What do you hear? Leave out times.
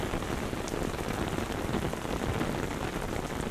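Heavy rain pouring onto wet stone paving in a sudden summer downpour: a dense, steady hiss of rain on the surface.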